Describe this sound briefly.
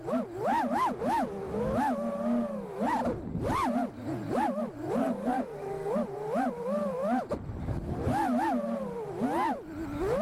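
FPV racing quadcopter's brushless motors and propellers whining, the pitch swooping up and down again and again as the throttle is punched and chopped through flips and dives.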